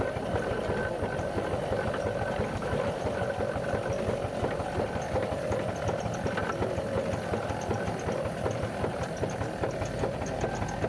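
Miniature reproduction Case steam traction engine running steadily, its rapid exhaust beats and motion making an even, fast rhythm throughout.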